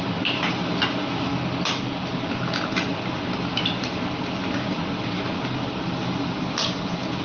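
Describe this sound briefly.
Eggs being cracked open into a glass bowl: scattered sharp taps of shell breaking, with the wet egg sliding into the bowl, over a steady background hum.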